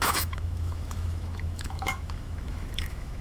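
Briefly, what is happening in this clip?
Close-miked chewing and wet mouth sounds of eating king crab meat dipped in Alfredo sauce, with clicking and crackling throughout.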